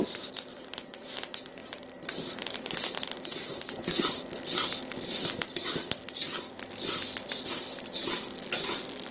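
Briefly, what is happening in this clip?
Sesame seeds being dry-roasted in a pan and stirred, the seeds rustling and scraping against the pan with a dense run of small crackling clicks.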